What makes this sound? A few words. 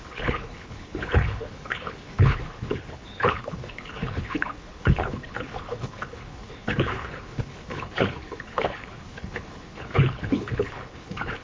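boat hull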